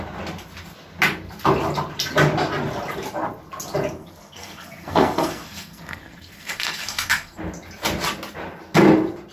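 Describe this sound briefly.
Irregular knocks, clatters and scrapes of a lobster and tools against a stainless steel sink, with some splashing water, as the lobster is cleaned.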